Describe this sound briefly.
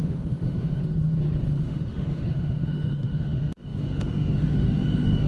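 Steady low rumble of a jet airliner's cabin noise, its engines and wheels rolling on the runway and taxiway.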